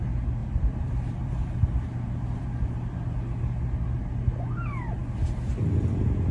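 Silver Bengal cat giving one short meow about four and a half seconds in, its pitch rising then falling, over a steady low rumble.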